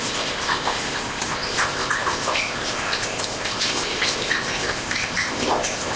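Several puppies eating from food bowls: irregular wet lapping, chewing and smacking, with small clicks of food against the bowls.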